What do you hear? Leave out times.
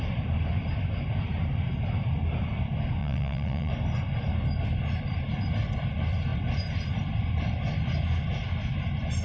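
Freight train of covered BCNA wagons rolling across a steel truss bridge: a steady low rumble of wheels on rails.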